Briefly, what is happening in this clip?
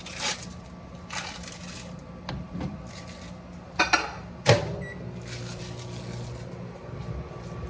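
Kitchen food-prep handling sounds.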